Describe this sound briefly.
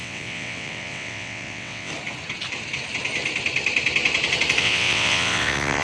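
Street traffic.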